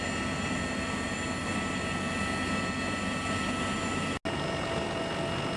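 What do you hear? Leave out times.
Loud, steady drone of a military aircraft's cabin in flight, with several high steady whines over the engine and rotor noise.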